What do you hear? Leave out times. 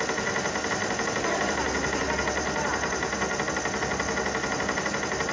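3D crystal laser engraving machine running while its green laser engraves inside a glass crystal block: a steady mechanical buzz with high, fixed whining tones and a fast, even pulsing.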